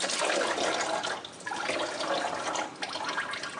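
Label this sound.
coolant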